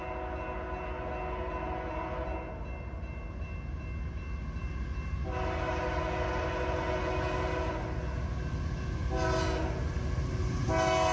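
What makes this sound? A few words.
train horn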